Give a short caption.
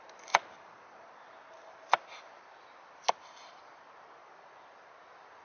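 Knife slicing garlic cloves on a wooden cutting board.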